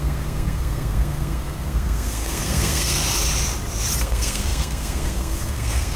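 Wind buffeting the microphone, a steady low rumble, joined about two seconds in by a high hissing rush.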